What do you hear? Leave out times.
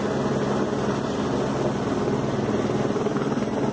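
Rescue helicopter hovering low overhead, its rotor beating steadily over the turbine's running noise.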